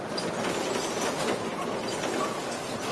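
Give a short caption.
Cabin noise of a King Long KLQ6116G city bus on the move: engine and road noise with a steady clatter of rattling fittings and panels.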